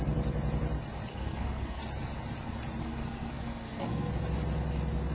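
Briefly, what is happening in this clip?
Diesel engine of a Freightliner semi truck running at road speed, heard from inside the cab over steady rain and tyre noise on a wet highway.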